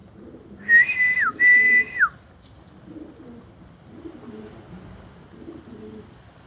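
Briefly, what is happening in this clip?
A flock of domestic pigeons cooing over and over in low calls.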